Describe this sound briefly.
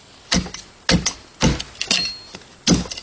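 Scattered sharp knocks and light metallic clinks, some with a short ringing tail.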